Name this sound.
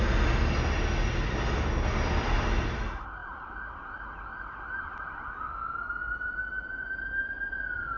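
train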